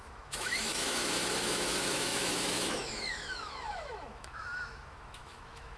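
Electric pressure washer started by the trigger: the motor whines up and the spray rushes for about two seconds, then the trigger is let go and the motor winds down in a falling whine.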